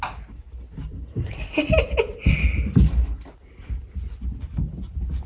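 Dogs play-fighting: scuffling and irregular knocks and thumps, with a short pitched cry about one and a half seconds in.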